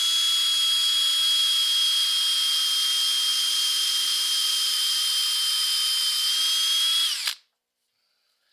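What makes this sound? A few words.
drill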